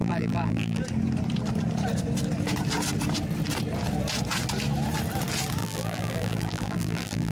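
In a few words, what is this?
boxing gloves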